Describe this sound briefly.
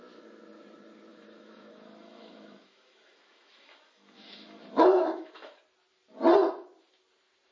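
Bloodhound baying.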